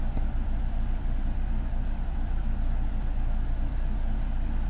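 A steady low background hum with faint soft ticks over it.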